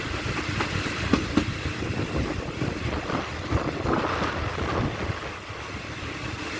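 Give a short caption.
Passenger train running on jointed rails, heard from an open carriage door.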